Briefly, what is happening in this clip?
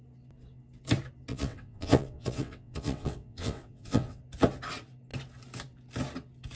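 Kitchen scissors snipping pork belly with scattered sharp clicks.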